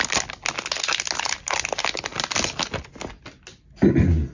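Plastic wrapper of a Topps baseball card pack crinkling and crumpling as it is opened and pulled off the cards, thick for about three seconds and then thinning out. A brief voice sound comes about four seconds in.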